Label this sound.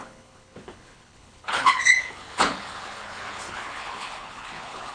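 security gate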